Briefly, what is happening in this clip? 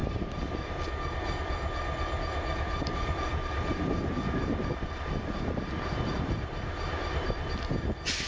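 Idling EMD diesel locomotives, a CP Rail SD60 and an SD40: a steady low engine rumble with a constant hum, the sound shifting abruptly a few times.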